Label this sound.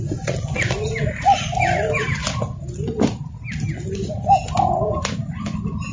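birds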